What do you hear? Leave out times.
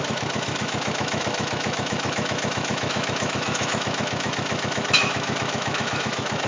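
Small crawler bulldozer's engine running steadily, with a few short sharp clicks.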